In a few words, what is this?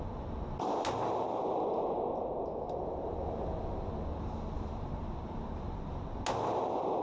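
gunshot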